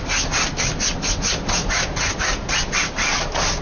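A two-inch brush's bristles scrubbing oil paint onto a canvas in quick back-and-forth strokes, about five a second, stopping just before the end.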